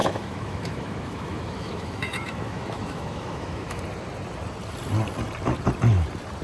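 Steady rush of a nearby mountain stream, with a few footsteps on dry leaves and stones. Brief low murmurs of a man's voice come in past the middle.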